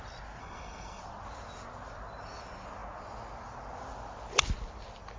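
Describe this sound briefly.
A golf iron striking a ball off turf.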